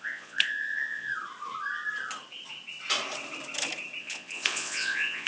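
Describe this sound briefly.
Oriental magpie-robin giving gliding, wavering whistled notes that rise and fall.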